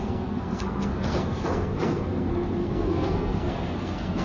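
Electric motor of a radio-controlled tunnel-hull boat running with a steady whine as the boat moves on the water.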